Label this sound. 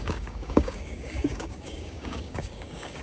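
footsteps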